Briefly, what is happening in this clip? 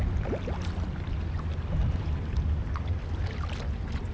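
Kayak paddle dipping into calm floodwater, with a few small splashes and drips, over a steady low rumble.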